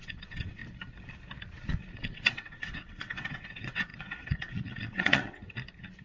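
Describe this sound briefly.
Mountain bike riding over a rough dirt forest track: tyre noise with irregular rattles and knocks from the bike jolting over bumps, and low rumbling surges from wind on the microphone.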